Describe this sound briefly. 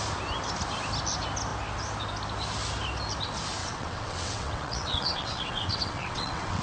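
Small birds chirping in scattered short calls.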